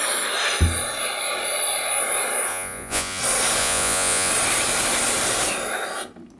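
Aerosol cleaner spraying through a straw nozzle onto a small two-stroke trimmer carburetor: a steady hiss in two long bursts, with a brief break about three seconds in, stopping shortly before the end.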